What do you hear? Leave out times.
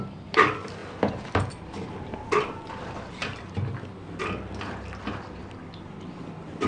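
An aluminium pressure cooker and a plastic bowl being handled: irregular clatter and knocks, about eight over the span.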